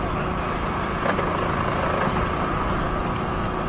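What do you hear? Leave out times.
A steady, low engine rumble at idle, with no clear rise or fall.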